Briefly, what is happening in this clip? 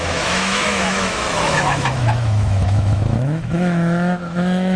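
Historic rally cars, a Ford Escort Mk2 among them, racing past one after another at full throttle. Engine pitch climbs and drops again and again through the gear changes.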